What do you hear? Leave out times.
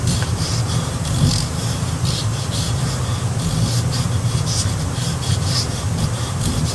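Fingertips rubbing over mixed media paper, blending watercolor-pencil pigment: soft, irregular scratchy rubbing strokes over a steady low hum.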